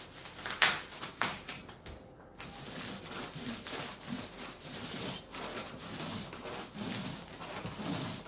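Paint roller on an extension pole rolling screen paint over a flat projection screen in repeated back-and-forth strokes, a first light coat going onto the screen's slick surface.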